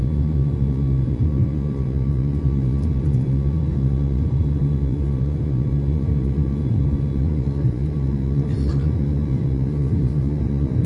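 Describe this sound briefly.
Jet airliner cabin noise during the climb after takeoff: a steady, even roar of the engines and airflow with a steady high whine over it.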